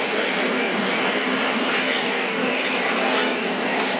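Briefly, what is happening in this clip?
Steady, loud mechanical drone with a constant hum under a rushing hiss: a fire hose stream spraying water at full flow, with the engine-driven pump that feeds it.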